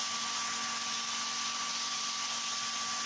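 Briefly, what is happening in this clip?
A large electric woodworking machine starts up.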